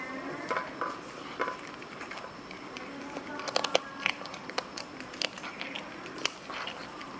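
A tabby cat chewing and crunching fish bones: irregular sharp crunches, several in quick succession about three and a half seconds in.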